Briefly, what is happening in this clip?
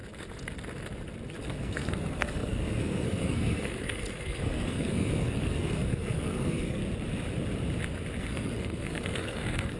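Full-suspension downhill mountain bike (a 2010 Cove Shocker) ridden fast over dirt and rocks: tyres crunching on stones, with chain and frame rattling and knocking, heard through a GoPro housing with wind noise.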